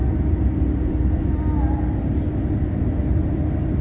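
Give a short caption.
Bus cabin noise: a steady low engine and road rumble with a constant hum.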